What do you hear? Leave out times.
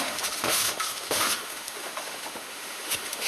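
Shovelfuls of gravel and stones dumped onto a steel screen over a sluice box, clattering and rattling irregularly on the metal, over water running steadily down the sluice.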